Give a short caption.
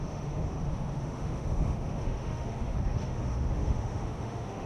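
Boeing 777 jet engines rumbling steadily, with a thin high whine above the rumble.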